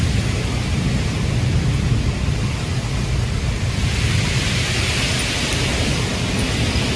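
Severe thunderstorm: a steady rush of wind and rain over a deep, continuous low rumble. The higher hiss grows louder about halfway through.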